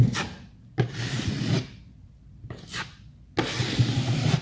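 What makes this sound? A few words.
drywall knife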